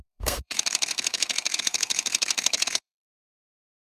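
Camera shutter: two single shutter clicks, then a rapid continuous-shooting burst of about a dozen clicks a second for over two seconds, cutting off suddenly.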